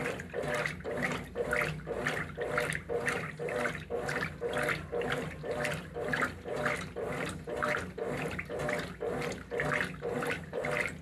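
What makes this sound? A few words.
washing machine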